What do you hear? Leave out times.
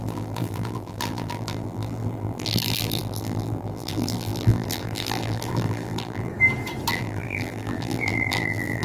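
Screwdriver working the terminal screws of a 15 amp duplex receptacle held in the hand: scattered small metal clicks and scrapes.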